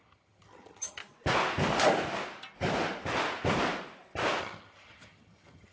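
Six shots from a Beretta 1301 semi-automatic shotgun at a steady pace, about one every three quarters of a second, with a longer gap before the last. Each shot trails off in a short echo.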